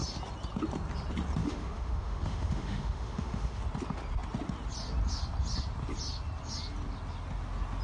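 Hoofbeats of a grey stallion cantering on a sand arena: a steady run of dull thuds from the hooves striking soft footing.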